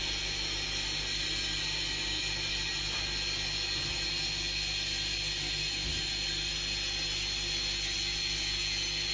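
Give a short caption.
Spit roast gear motor running steadily under load with a constant high whine and gear hum, its turning mandrel winding a 6 mm solid stainless steel bar into coils.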